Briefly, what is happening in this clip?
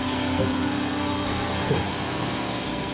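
Small Ryobi 1600 PSI electric pressure washer running with a steady motor-and-pump hum.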